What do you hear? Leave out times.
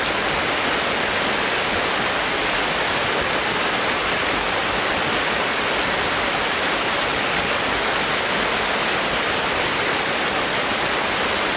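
Small cascade of stream water spilling over a low concrete weir: a steady, even rush of water.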